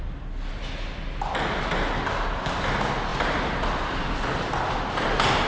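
Table tennis rally: the celluloid ball clicking off the paddles and the table, roughly two hits a second, starting about half a second in. A background hiss grows louder about a second in.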